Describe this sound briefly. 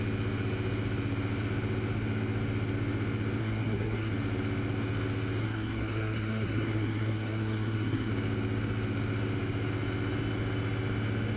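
Typhoon TL-32 ultralight aircraft in flight, its engine and propeller running with a steady, unbroken drone and a strong low hum.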